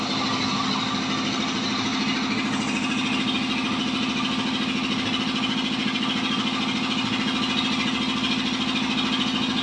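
Motor-driven ice crusher running steadily: a constant low hum with rapid pulsing under a loud, dense grinding noise as blocks of ice are fed in.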